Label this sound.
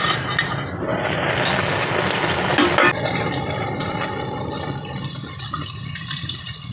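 ladle and pot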